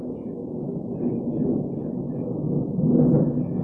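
Steady low background rumble, with no speech, swelling slightly about three seconds in.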